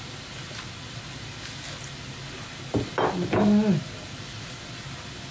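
Steady faint sizzling of food cooking on a tabletop grill. A short sharp sound just after the halfway point is followed by a brief sound from a person's voice.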